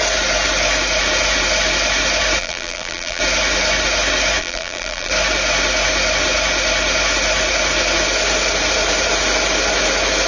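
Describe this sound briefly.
Belt grinder with a 120-grit belt running steadily, a continuous motor whir and belt hiss.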